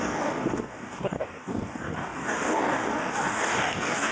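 Wind rushing over a handheld camera's microphone while riding down a ski slope. It swells and eases, with a few short knocks about a second in.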